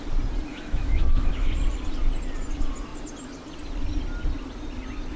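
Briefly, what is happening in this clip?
Wild birds chirping and calling in the background, many short high calls.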